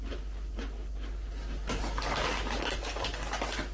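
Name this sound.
plastic wrapper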